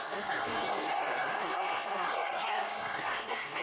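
Crowd of ringside spectators chattering and calling out at once, many voices overlapping, during a boxing bout in a large hall.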